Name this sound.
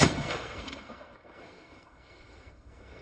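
gunshot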